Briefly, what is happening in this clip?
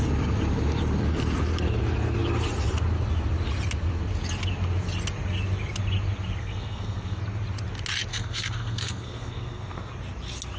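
Scattered sharp clicks and knocks of a telescopic fishing rod's sections and plastic tip cover being handled and collapsed.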